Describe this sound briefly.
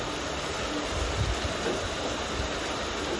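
Steady rain falling on wet pavement and metal carport roofs, an even rushing noise.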